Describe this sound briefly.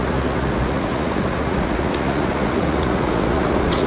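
Steady rush of surf and wind on an open beach.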